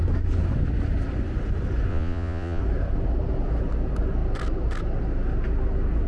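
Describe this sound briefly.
Steady low rumble of a vehicle engine running, mixed with wind on the microphone.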